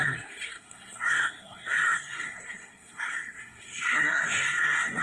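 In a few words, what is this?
crow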